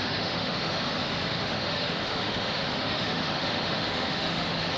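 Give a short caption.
Helicopter in flight heard from inside the cabin: a loud, steady drone of engine and rotor.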